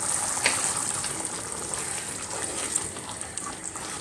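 Thick potato curry gravy bubbling at a boil in a pan, a faint steady bubbling hiss. There is one sharp click about two-thirds of a second in.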